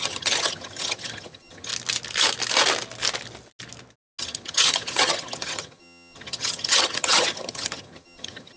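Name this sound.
card pack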